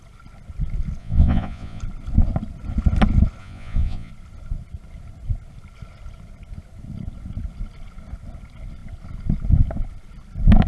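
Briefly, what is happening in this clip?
Wind rumbling on the microphone held just above choppy river water, with several sharp knocks.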